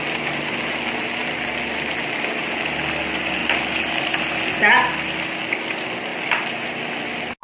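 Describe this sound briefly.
Meat sizzling on a tabletop samgyupsal grill, a steady even hiss.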